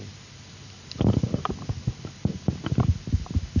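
Handling noise from a handheld microphone that has just been switched on: from about a second in, a fast, irregular run of low thumps and knocks as it is handled and passed between hands.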